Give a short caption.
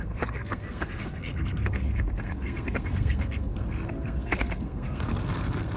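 Mallard ducks quacking quietly in short runs of calls.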